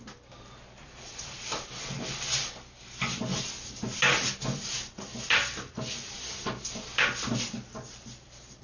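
Irregular knocks and clacks over a rubbing, rustling noise. The sharpest knocks come through the middle, one to two seconds apart, with the loudest about four seconds in.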